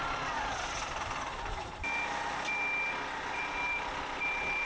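Forklift running, with a whine falling in pitch during the first second. From about two seconds in, its reversing alarm beeps about once a second as it backs away.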